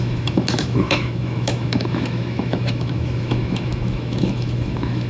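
Light clicks and taps from a Traxxas X-Maxx differential and drive shaft being handled and turned by hand. They cluster in the first second or so, with a few sparse ones after, over a faint steady hum.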